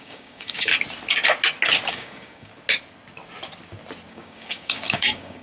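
Peach cardstock being handled and creased with a bone folder: scratchy rustling and rubbing of card on a clear craft mat, broken by a few sharp clicks.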